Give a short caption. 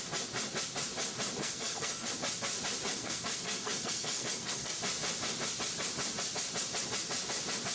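Narrow-gauge steam tank locomotive 'The Countess' working a train, its chimney exhaust beating fast and evenly with the rail noise of the moving train.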